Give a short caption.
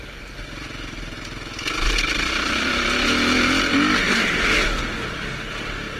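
Motocross bike engine revving up and down as it is ridden around a dirt track, heard onboard.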